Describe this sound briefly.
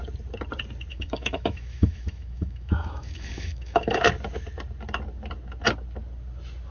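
Plastic parts of an RV toilet's foot-pedal assembly clicking as the spring cartridge is fitted onto the pedal hub.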